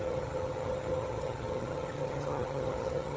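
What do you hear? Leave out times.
Steady mechanical hum holding one constant mid-pitched tone, with faint handling noises over it.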